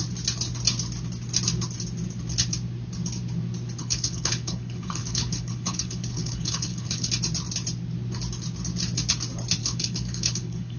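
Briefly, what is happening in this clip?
Typing on a computer keyboard: quick runs of keystrokes broken by short pauses, over a steady low hum.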